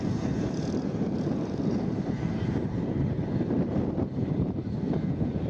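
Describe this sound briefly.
Engines of a large-scale radio-controlled F-82 Twin Mustang model running at takeoff power as it lifts off.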